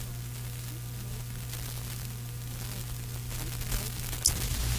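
Reel-to-reel tape's background noise between takes: an even hiss and a steady low mains hum, broken by one sharp click a little under four and a half seconds in.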